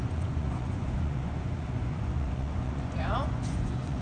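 Steady low background rumble with no distinct events, and a brief voice sound about three seconds in.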